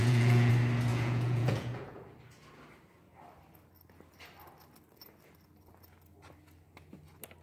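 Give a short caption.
Electric garage door opener raising the door.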